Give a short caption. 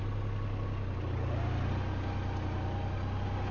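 Massey Ferguson tractor's diesel engine running steadily under load while pulling a cultivator through stubble, heard from the driver's seat.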